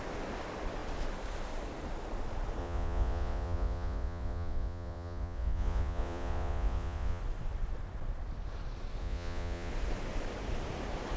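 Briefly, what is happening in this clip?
Small ocean waves breaking and washing up over wet sand in a steady hiss of surf.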